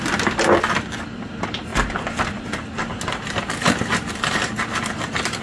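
Kitchen handling noises: a run of irregular clicks and taps with some light crinkling, the sharpest click at the very start and another about half a second in, as ingredients and packaging are handled for the powdered sugar step.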